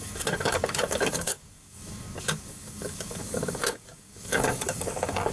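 Sliding door of a Lionel toy boxcar being worked back and forth by hand: a series of small clicks and rattles, with two single sharp clicks in the middle.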